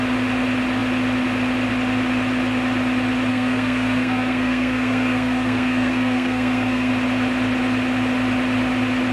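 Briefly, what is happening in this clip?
Steady engine drone heard from inside a tractor's closed cab: a constant hum that holds the same speed throughout, with no change in load.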